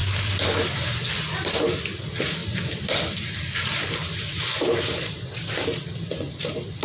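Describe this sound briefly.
Boiled instant noodles being stirred into a frying mixture in a pan, the cooking utensil scraping and clacking irregularly against the pan over a low sizzle.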